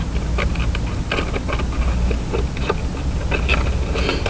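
Small cardboard fast-food package being handled and opened by hand: irregular soft crinkles, scrapes and clicks, two of them a little sharper, over a low steady hum.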